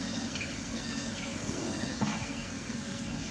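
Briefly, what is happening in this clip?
Steady outdoor background hum and hiss.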